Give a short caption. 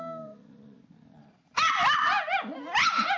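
Papillon "talking".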